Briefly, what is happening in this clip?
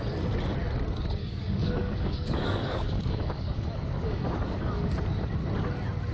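Steady low rumble of wind buffeting the camera microphone on a slingshot ride capsule as it swings and comes down, with faint voices under it.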